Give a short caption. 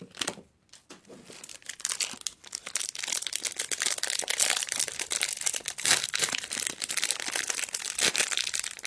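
A bar of soap's wrapper being crinkled and torn open by hand: dense crackling and ripping in three long stretches.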